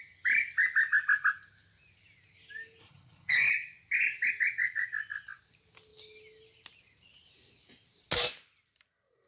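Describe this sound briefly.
Two falling, quickening series of whistled notes, the call of the tataupa tinamou (nambu pé-roxo), with small bird chirps around them.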